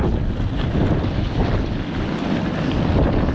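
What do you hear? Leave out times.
Strong gusty wind buffeting the camera microphone.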